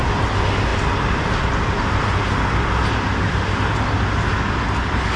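Semi truck's diesel engine idling steadily, a constant low hum.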